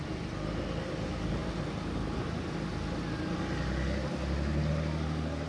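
Heavy diesel engines of a Shannon-class lifeboat and its launch tractor running as the boat powers off the tractor's carriage into the sea. A deep, steady engine note comes in strongly about four and a half seconds in.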